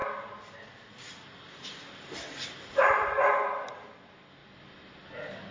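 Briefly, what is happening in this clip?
A dog barking.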